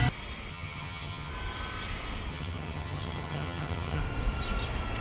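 A Metra bilevel commuter train running on an elevated track, heard as a low, even rumble under city background noise, with a faint high squeal coming in about halfway through. It opens with a loud, steady multi-tone sound that cuts off abruptly a fraction of half a second in.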